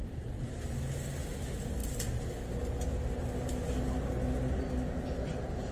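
Low, steady rumble of a motor vehicle running nearby, with a faint engine hum that swells a little through the middle. A few faint light clicks sound over it.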